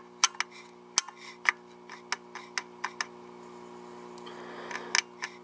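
Irregular light clicks as a finger presses and rocks a tuning capacitor in a VHF amplifier, at a solder joint that has let go, with a pause partway through. A steady low hum runs underneath.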